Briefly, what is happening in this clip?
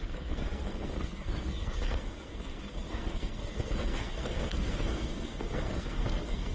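Mountain bike riding fast down a dirt forest trail: wind buffeting the camera microphone over the steady rumble and rattle of tyres and bike, with a few sharp knocks from bumps.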